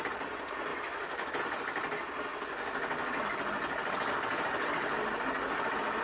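Hand-worked spinning wheel, a bicycle-wheel drive with a wooden winding reel, turning with a fast, even clatter as wool yarn is spun and wound. It grows louder toward the end.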